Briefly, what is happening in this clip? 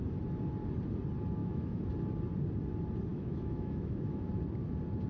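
Airliner cabin noise during a night landing.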